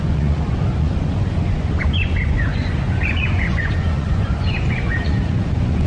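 Birds chirping in short, high notes over a steady low outdoor rumble; the chirps come in a cluster from about two seconds in until a little past five seconds.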